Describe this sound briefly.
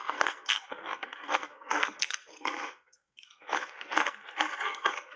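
Crunching and chewing of crushed ice soaked in matcha tea, bitten off in big mouthfuls: dense runs of crisp crunches with a few brief pauses between bites.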